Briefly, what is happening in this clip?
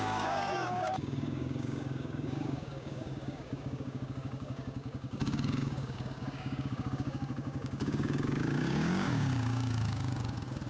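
Quad (ATV) engines running at low speed with a steady hum.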